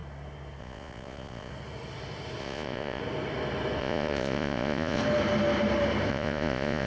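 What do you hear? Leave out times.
Stadler Flirt electric multiple unit running in along the platform, its rumble growing louder as it nears, with an electric whine that falls slightly in pitch.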